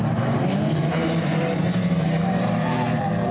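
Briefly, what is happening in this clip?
Several 2-litre banger racing cars' engines running hard together, their pitches rising and falling against one another as the drivers work the throttle through the bends.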